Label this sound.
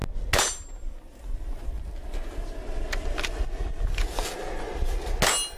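rifle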